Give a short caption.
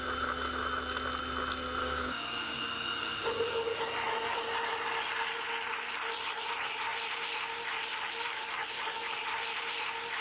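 A few sharp knocks.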